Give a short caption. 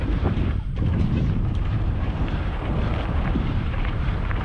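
Wind buffeting the microphone of a mountain biker riding fast down a dirt trail, over the steady rumble of the bike rolling.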